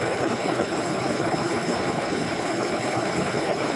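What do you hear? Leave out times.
Handheld gas torch burning with a steady hiss.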